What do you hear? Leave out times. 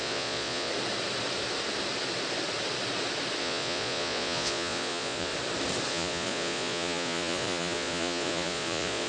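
Steady rushing background noise, like a fan running in the room.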